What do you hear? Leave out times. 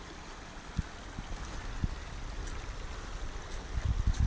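Steady rush of a shallow river running over a gravel bar.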